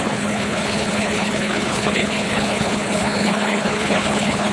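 Large diesel engine idling steadily: an even, constant hum that does not change.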